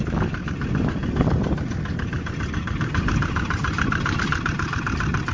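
Farm tractor engine running steadily under load while pulling a disc plough through soil, with a fast, even rhythmic pulsing over the engine note.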